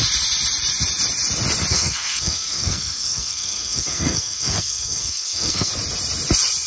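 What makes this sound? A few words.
air blow gun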